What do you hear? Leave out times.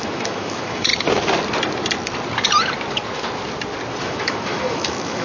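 A flock of budgerigars giving scattered soft chirps and clicks.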